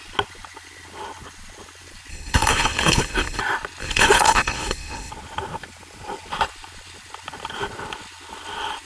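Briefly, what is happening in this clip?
Padded suit and harness handled and rubbing against the camera, making irregular scraping and rustling bursts.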